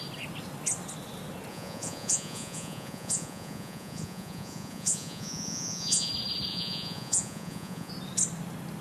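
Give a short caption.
Birds chirping.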